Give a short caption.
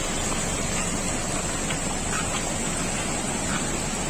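Steady rain falling on foliage and floodwater: an even hiss with scattered drop ticks.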